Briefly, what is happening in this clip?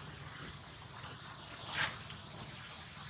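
Steady high-pitched insect chorus droning without a break, with a few faint short sounds here and there.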